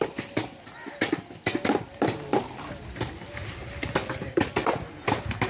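Footsteps walking through grass and undergrowth, an uneven run of soft thuds and rustles, about two or three steps a second.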